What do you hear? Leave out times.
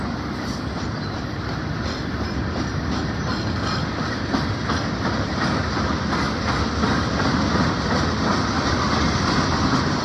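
Freight cars rolling past on the rails.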